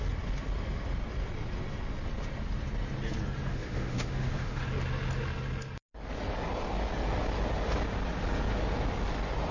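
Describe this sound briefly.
Steady low road and engine rumble of a car driving on an asphalt road, heard from inside the cabin.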